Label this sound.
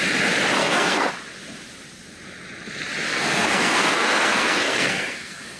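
ocean waves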